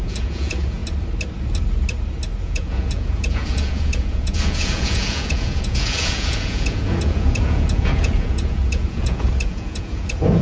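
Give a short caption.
Steady low engine and road rumble inside a vehicle creeping onto a ferry, with the hazard-light flasher clicking evenly the whole time.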